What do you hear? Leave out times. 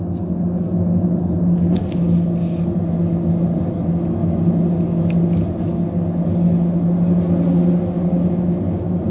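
Car tyres humming on the open steel grid deck of the Brookport Bridge, heard from inside the car.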